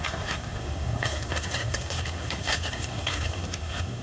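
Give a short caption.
A paper seed packet being handled and opened by hand: irregular crinkles, rustles and small tearing clicks.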